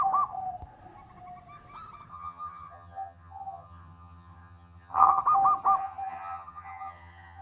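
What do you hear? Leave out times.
Zebra dove (perkutut) singing: phrase after phrase of quick, rolling staccato coos, with short pauses between the phrases.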